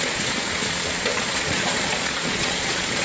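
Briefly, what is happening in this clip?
A hailstorm: heavy rain mixed with hail falling steadily onto a wet street, a dense unbroken hiss with no let-up.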